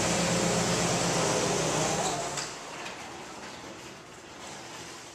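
A garage door rumbling along its track on the electric opener, with a vehicle engine running during the louder first part. The rumble drops about two and a half seconds in, carries on more quietly with a few clicks, and cuts off abruptly just before the end.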